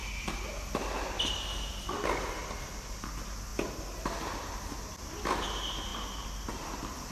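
Tennis rally with low-compression green tennis balls: rackets striking the ball and the ball bouncing on a hard court, a sharp pop about once a second.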